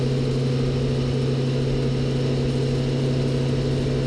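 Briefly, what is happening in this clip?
A 1971 American LaFrance Aero Chief fire truck's engine drones steadily at constant speed while the truck cruises down the road, heard from inside the cab with low road and wind rumble underneath. The pitch holds level throughout.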